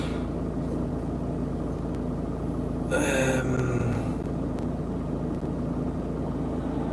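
Steady low mechanical hum inside a van's cabin, with one brief, louder sound that falls in pitch about three seconds in.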